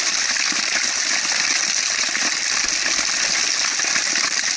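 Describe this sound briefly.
Steady rushing of flowing water, unbroken and even in level.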